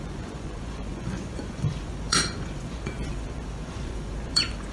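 Metal spoon clinking against dishes as food is served: one sharp clink about two seconds in, and a second, fainter one near the end.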